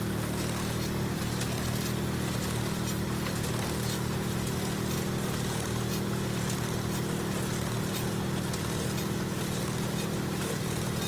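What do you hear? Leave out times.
A Wisconsin-engined New Holland Hayliner 69 small square baler running steadily while its pickup takes in a windrow of hay, with the engine sound even and unchanging.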